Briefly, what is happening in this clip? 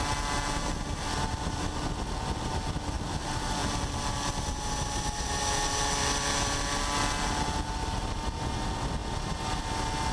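Brushless electric motor and propeller of an FPV Raptor RC plane whining in flight, with wind rushing over the onboard camera.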